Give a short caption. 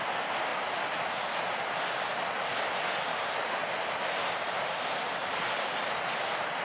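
Water pouring over a low concrete dam and churning in white water below: a loud, steady rushing noise, with the dam running high.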